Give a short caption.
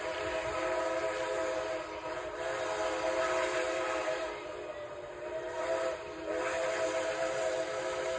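Whistle of Canadian Pacific 2816, a Hudson steam locomotive, blowing a chord of several steady notes.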